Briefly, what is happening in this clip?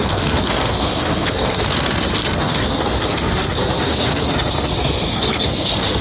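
Loud, steady wind rush and rail running noise at the open window of a moving passenger coach.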